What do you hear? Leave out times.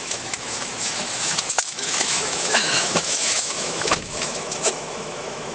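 Rustling and several short knocks from handling of a body-worn camera as its wearer opens a police car door and gets into the driver's seat, over steady loud noise.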